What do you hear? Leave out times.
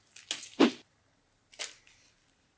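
Sneakers being handled.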